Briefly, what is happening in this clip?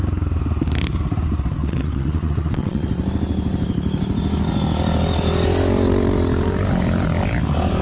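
Honda CRF250F dirt bike's single-cylinder four-stroke engine running steadily while riding a trail.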